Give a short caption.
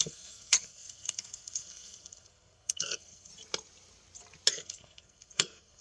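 Steel ladle stirring and scraping chunks of potato and green peas around a metal karahi, with sharp irregular knocks and scrapes of the ladle on the pan over a faint steady hiss.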